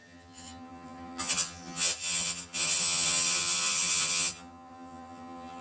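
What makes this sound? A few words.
welder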